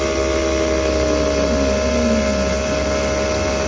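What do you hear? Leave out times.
CNC milling machine cutting a connecting rod with an end mill: a steady multi-tone machining whine.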